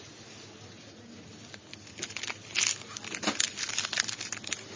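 Plastic blister packaging crinkling and crackling as it is handled and turned over in a gloved hand, in a run of rustles from about halfway through to near the end.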